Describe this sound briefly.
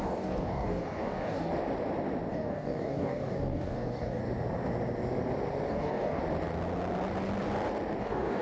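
Suzuki GSX-R sport motorcycle's engine pulling through winding corners, its pitch slowly rising and falling several times as the throttle is rolled on and off, over steady wind and road noise.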